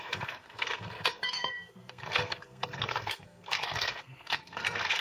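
Hydraulic trolley jack being lowered and dragged out from under the car: a run of metal clanks and rattles as its steel wheels and handle knock on the paving, with one short ringing clink about one and a half seconds in.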